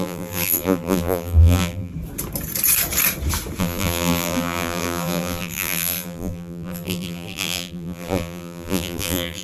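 Rustling and crinkling of a backpack, clothing and packed items being handled and stuffed into the bag, with scattered knocks and clicks.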